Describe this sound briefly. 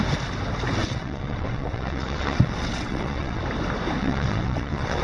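Wind buffeting the microphone over a steady rush of sea water along the hull of a boat under way, with dolphins riding its bow wave.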